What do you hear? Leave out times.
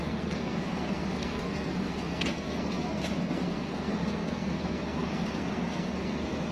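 Diesel locomotive running with a steady low rumble, with a few faint metallic clanks.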